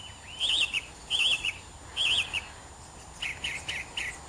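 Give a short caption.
An unseen songbird singing loudly and without a break: a long run of varied, high whistled and chirping phrases, some built of short notes repeated in quick series.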